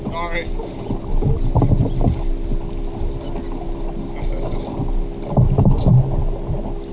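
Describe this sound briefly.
Water slapping and rumbling against a plastic fishing kayak's hull while a fish is fought on rod and reel.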